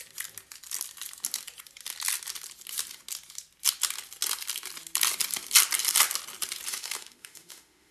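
Foil trading-card pack wrapper being torn open and crinkled by hand: a run of sharp crackles in uneven spells, loudest about two-thirds of the way through.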